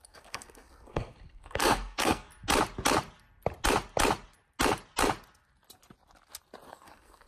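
Pistol fired in a rapid string of about nine shots, mostly in pairs a little under half a second apart, over about four seconds, then the firing stops.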